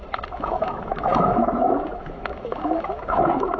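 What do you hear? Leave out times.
Muffled sea water sloshing and gurgling around the camera, in slow surges, with scattered small clicks and low thumps.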